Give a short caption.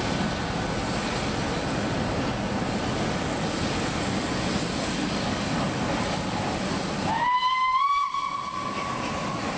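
LNER B1 4-6-0 steam locomotive 61306 Mayflower working a train past, with a steady hiss of steam and running noise throughout.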